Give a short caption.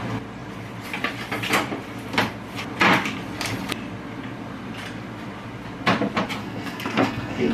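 Refrigerator door opened and plastic-bagged trays of meat set on its shelves.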